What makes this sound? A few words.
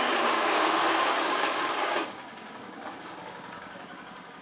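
sewing machine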